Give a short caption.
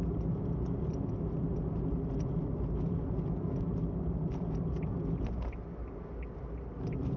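Car engine and tyre rumble heard from inside the cabin as the car pulls away from a stop and drives along.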